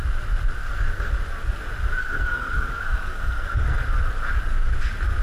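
Muffled low rumble of movement and handling noise on a body-worn GoPro action camera in its housing as the wearer moves around, over a steady hiss, with a few faint ticks.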